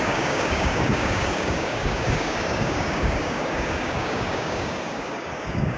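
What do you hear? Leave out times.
Sea surf washing onto the shore, a steady rushing noise, with wind buffeting the microphone in irregular low gusts.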